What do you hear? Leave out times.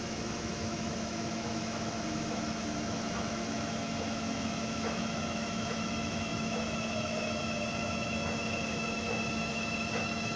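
Airport Railroad (AREX) IGBT-VVVF electric train approaching through the tunnel.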